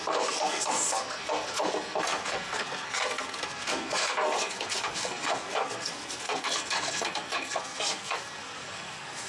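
Irregular metallic clanks and knocks, several a second, from tools and metal parts as a new rubber cab mount cushion is forced into place under the lifted cab of a Kenworth W900. The knocking dies down after about eight seconds.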